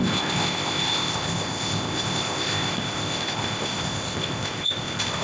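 Steady low rumble of a sportfishing boat's engine running, with wind and water noise. A single short, high chirp sounds about five seconds in.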